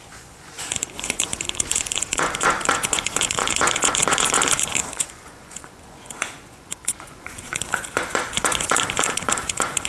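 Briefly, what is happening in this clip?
Metal tube rolled back and forth over a slab of modelling clay on a wooden tabletop, a rapid crackly rolling noise in two spells.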